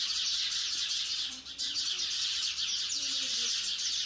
Rue Pascal Tavernier, Saint-Étienne, France - starling & cat
étourneaux (starling) dans un massif puis arrivée d'un chat. Deux promeneurs s'arrêtent et caressent le chat.
Enregistrement via Iphone SE puis normalisation avec Audacity